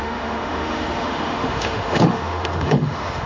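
Steady outdoor background noise with a soft knock about two seconds in, then a sharp click near three seconds as the Honda Civic's driver's door is unlatched and swung open.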